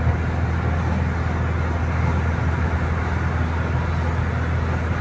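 Steady road noise inside a moving car's cabin: a low drone of tyres and engine at highway speed.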